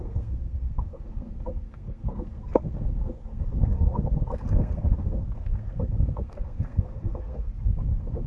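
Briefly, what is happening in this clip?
Wind buffeting the microphone and small waves lapping against the hull of a drifting bass boat, an uneven low rumble with irregular gusts.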